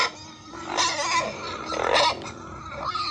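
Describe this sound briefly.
Pig grunting and squealing in a continuous, irregular run of calls.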